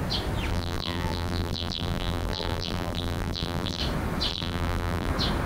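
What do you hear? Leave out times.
Eurasian tree sparrows chirping.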